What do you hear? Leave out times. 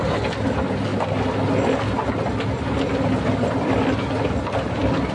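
Concrete mixer running steadily while mixing cement for a foundation pour: a continuous machine sound from its motor and turning drum.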